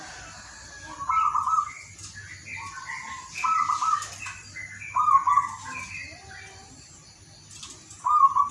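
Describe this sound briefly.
Zebra dove (perkutut) cooing.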